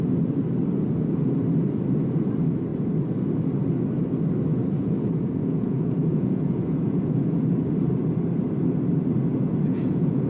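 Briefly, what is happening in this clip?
Steady low cabin rumble of a Boeing 737-800 on final approach, its CFM56 engines and airflow heard from a seat over the wing.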